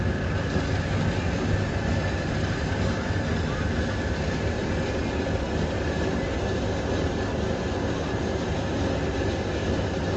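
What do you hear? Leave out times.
A 5-litre wet grinder running steadily: its electric motor and turning drum make an even mechanical rumble with a constant high whine.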